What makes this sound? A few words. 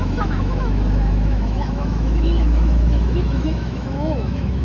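vehicle engine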